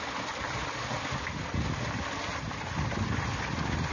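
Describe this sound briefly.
Small rock waterfall running low, its thin streams splashing into a shallow pool with a steady rushing hiss.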